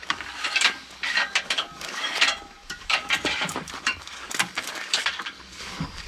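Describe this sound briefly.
Metal gear and wire rattling and clinking in irregular bursts as a wire-loop snare pole and tools are picked up and handled in a pickup truck's bed.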